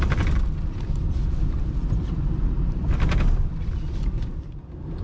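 Car driving along a road, heard from inside the cabin: a steady low rumble of engine, tyres and wind. Two short bursts of higher-pitched noise stand out, one at the very start and one about three seconds in.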